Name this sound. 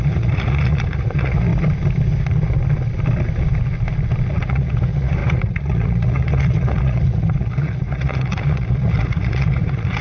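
sailboat wind noise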